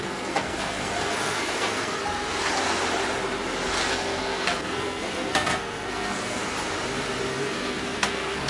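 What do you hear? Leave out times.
Canister vacuum cleaner running steadily as its floor head is pushed back and forth over a hard floor and rug, with occasional sharp clicks and knocks as the head bumps about.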